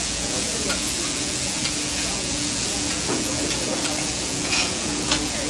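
Meat sizzling and frying on a hot flat-top griddle, with a metal spatula scraping and clicking against the steel several times.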